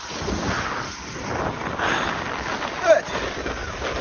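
Snowboard sliding and scraping over hard-packed snow, swelling as the edges bite through turns, with wind rushing over the microphone.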